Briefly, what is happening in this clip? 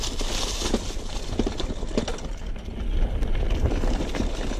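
Mountain bike rolling down a rough dirt trail covered in dry leaves: tyres crunching over leaves and stones with a constant clatter and rattle of the bike over bumps, and wind rumbling on the handlebar camera's microphone.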